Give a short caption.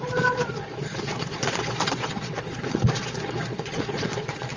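Metal spoon clinking and scraping against a plastic container and bowl while cream is spread and poured over a graham cracker layer.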